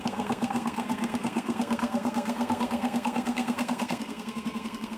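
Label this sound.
outboard motor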